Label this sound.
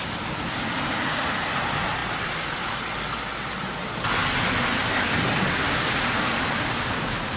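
rain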